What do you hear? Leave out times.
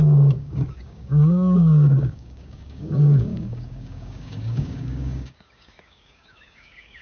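Male lion roaring close by.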